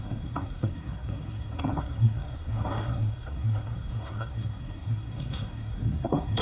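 Light clicks and taps of small metal parts as a glass-scale DRO encoder's reading head is opened and handled by hand after its two Torx screws are loosened, with a sharper click about six and a half seconds in. A low steady hum runs underneath.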